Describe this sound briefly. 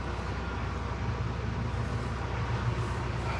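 Tractor engine running steadily with an even low hum while its front loader holds up a round hay bale.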